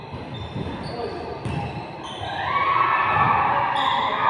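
Basketball bouncing on a hard gym court, with sneakers squeaking as players run. From about halfway in, players' voices shouting become the loudest sound.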